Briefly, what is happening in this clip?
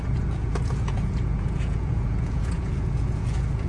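Steady low rumble heard inside a Peugeot car's cabin, with scattered small clicks and ticks.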